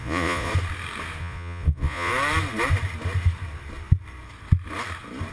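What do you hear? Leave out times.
Kawasaki dirt bike engine revving hard.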